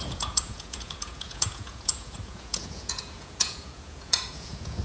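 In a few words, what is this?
metal parts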